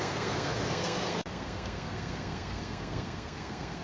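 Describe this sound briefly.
Military diesel trucks driving past one after another on a wet road, their engines running under tyre and road noise.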